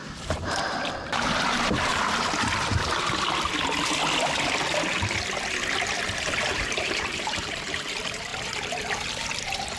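Water pouring and splashing out of a swamped kayak as it is tipped to empty it, starting suddenly about one and a half seconds in and running on steadily, with a single thump just after it starts.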